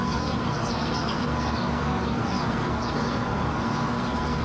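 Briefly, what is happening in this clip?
A flock of house sparrows chirping: many short, quick chirps throughout.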